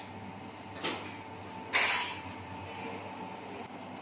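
Shawarma kitchen noise: a steady machine hum, with a few short metal scrapes and clatters of a utensil against the flat-top griddle, the loudest about one and a half seconds in.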